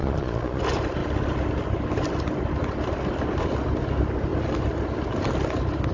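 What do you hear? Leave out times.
A vehicle running along a bumpy dirt road: a steady engine hum and road rumble, with scattered short knocks and rattles as it goes over the rough surface.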